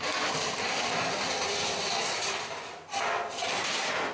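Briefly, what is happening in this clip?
Sheet metal being clamped and bent on a hand-operated sheet metal brake.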